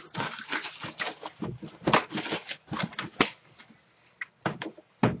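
Hands handling a trading-card box and its packaging: a quick run of crinkling, rustling clicks for about three and a half seconds, then a few scattered taps.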